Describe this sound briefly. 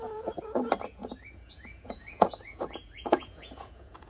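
Hens clucking and calling.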